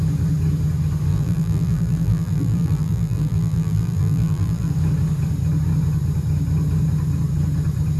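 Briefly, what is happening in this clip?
Nissan Skyline R32's RB25 straight-six idling steadily through a 4-inch exhaust, running super rich with low compression.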